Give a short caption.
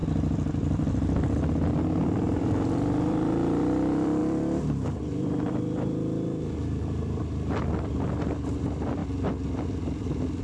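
Harley-Davidson V-Rod's liquid-cooled V-twin running loud through slash-cut mufflers with the baffles removed, pulling under acceleration. The engine note climbs, drops back at each gear change, and climbs again.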